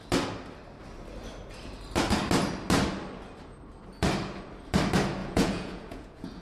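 Boxing-gloved punches smacking a hanging teardrop heavy bag: about nine sharp slaps, some in quick two- and three-punch combinations, each with a short echo. They are quick snapping 'stinging' punches rather than pushing shots.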